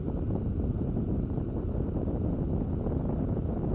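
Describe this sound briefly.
Steady wind buffeting the camera's microphone on a sailing catamaran: a loud, even, low rush with no distinct events.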